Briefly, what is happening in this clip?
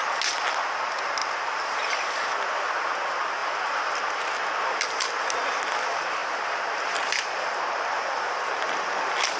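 Hobnailed ceremonial shoes of Evzones guards clacking on marble paving as they march in slow step.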